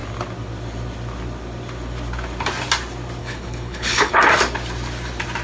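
Pages of a paperback picture book being turned and handled: a brief paper rustle about four seconds in, with a faint click before it, over a low steady hum.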